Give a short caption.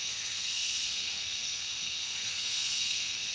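Forest insects shrilling together in a continuous high-pitched chorus.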